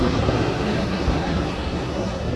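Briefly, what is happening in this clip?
A loud, steady rumbling roar of dense noise with a faint low hum.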